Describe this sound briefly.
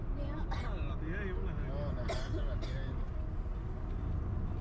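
Steady low rumble of a car's engine and tyres heard from inside the cabin while driving at road speed, with people talking over it.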